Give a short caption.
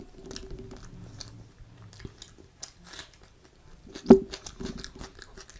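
Close-miked eating of chole kulche (spiced chickpeas with kulcha flatbread) and a raw cucumber slice: wet chewing and biting with many small crunches and mouth clicks.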